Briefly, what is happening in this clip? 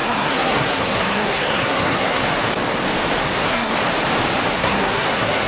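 Steady rushing hiss of river water flowing over the rocks of the Lehigh River.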